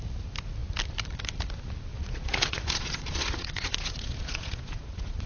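Wood campfire crackling with scattered sharp pops, and a burst of rustling and crunching around the middle as someone moves on the dry forest floor beside it.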